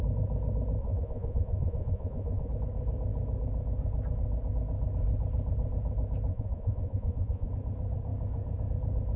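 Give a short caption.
Sailboat's auxiliary engine running steadily as the boat motors slowly under power with its sails furled; an even, pulsing engine note that holds without change.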